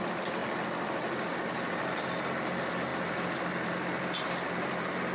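An engine idling with a steady low hum under a general outdoor noise haze.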